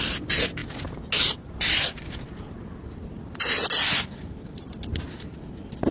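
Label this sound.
spray paint can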